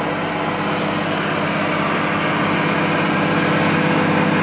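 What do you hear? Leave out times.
Microwave oven running on high with a steady electric hum.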